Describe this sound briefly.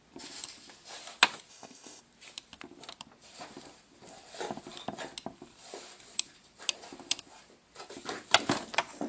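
Plastic dolls and toy dollhouse furniture being handled: irregular clicks, taps and rustles.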